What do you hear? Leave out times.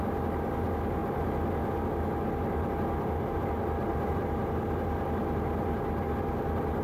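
Diesel engines of Sri Lanka Railways Class M6 locomotives running.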